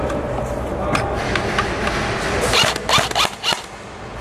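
Airsoft guns firing: a few faint sharp snaps, then a loud cluster of four quick cracks about three seconds in.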